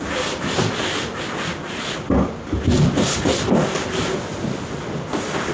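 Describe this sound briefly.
Cloth wiping and scrubbing back and forth over wooden door frame and wall panelling, with irregular sharp knocks and taps against the wood.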